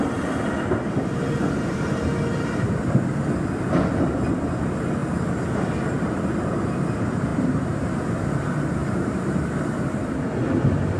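Sawmill machinery running with a steady mechanical rattle and rumble.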